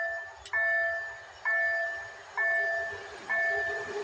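Level-crossing warning bell ringing in an even series of single dings, about one a second, each fading before the next. An EU07 electric locomotive and its train approach faintly underneath and grow louder near the end.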